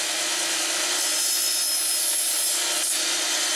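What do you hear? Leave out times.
Electric miter saw starting up abruptly and running at speed, its blade cutting a PVC pipe in several passes.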